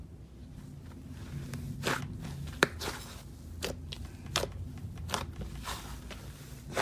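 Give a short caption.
Hands squishing and stretching a soft white slime, giving irregular sharp clicks and crackles.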